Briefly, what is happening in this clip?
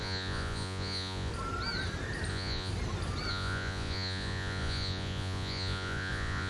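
Juvenile shikra calling to its parents for food.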